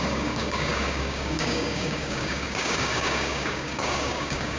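Badminton rally: rackets striking the shuttlecock about half a dozen times, sharp smacks that ring on in the hall's echo, the loudest a little past halfway and at the very end.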